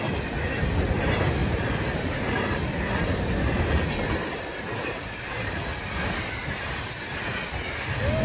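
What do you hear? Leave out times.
Freight train of tall-sided coal gondola cars rolling past close by: a steady rumble of steel wheels on rail, with clickety-clack over the rail joints and some wheel squeal.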